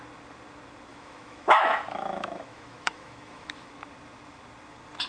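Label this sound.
dog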